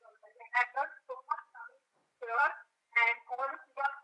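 A woman speaking into a hand-held microphone in short phrases, the voice thin with little low end.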